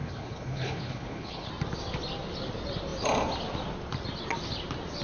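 Basketball bouncing and knocking on an outdoor court: scattered light thumps, with a louder hit about three seconds in and a sharp crack about a second later, over a steady outdoor background.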